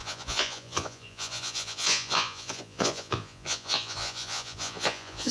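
Foam ink blending tool rubbed and dabbed against the edges of a paper journaling card, a soft scuffing broken by a handful of sharp, irregular taps.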